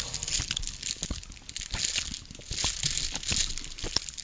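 Clear plastic candy bag crinkling as it is handled and turned over, in several short spells with small clicks between them.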